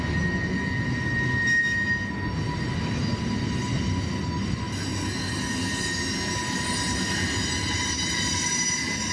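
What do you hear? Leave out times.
Freight train wheels squealing as a manifest's cars roll through the tight curve of a track wye, with several steady high tones over the low rumble of the passing cars.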